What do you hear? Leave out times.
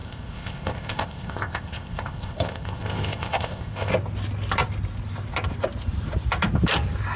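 Irregular clicks, knocks and rattles of hoses and corrugated plastic wire loom being handled and pulled into new positions under a Jeep.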